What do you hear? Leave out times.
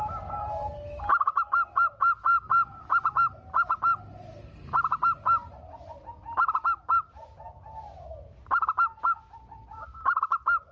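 Zebra dove (perkutut) singing.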